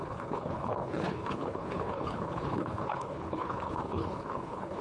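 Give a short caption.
E-bike rolling over a rough dirt and gravel trail: a steady rumble of tyres on the ground.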